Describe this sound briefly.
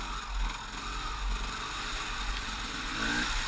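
Dirt bike engine running and revving hard on an off-road trail, heard from a helmet camera with heavy wind rumble on the microphone.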